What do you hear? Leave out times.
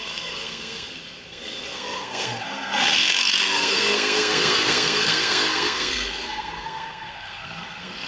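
Drift car sliding through a corner, its tyres squealing in a long skid while the engine runs at high revs, the pitch wavering.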